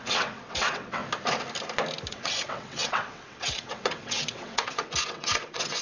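Hand socket ratchet clicking in short runs of strokes, a few clicks a second with brief pauses, as the bolts of a rear camber kit are run in and tightened.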